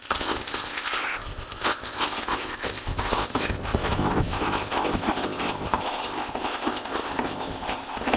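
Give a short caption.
Mountain bike riding fast down a rough, rocky trail: tyres crunching over rock and loose gravel, with the bike's chain and suspension clattering over the bumps and wind buffeting the camera microphone.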